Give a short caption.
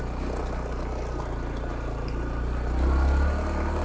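Honda CT125 Trail's 125 cc single-cylinder four-stroke engine running under load on a climb, its note rising and falling with the throttle.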